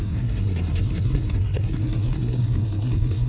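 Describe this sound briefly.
1959 Dodge Coronet's engine running steadily.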